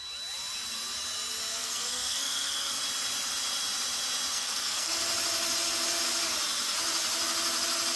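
DeWalt 20V cordless drill running steadily with a faint whine, driven slowly as its bit cuts a starter divot into steel plate, dry before the cutting fluid goes in.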